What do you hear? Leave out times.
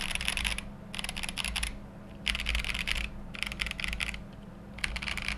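Typing on a GMMK Pro mechanical keyboard with lubed Boba U4T tactile switches, an FR4 plate, plate and case foam and Akko ASA keycaps.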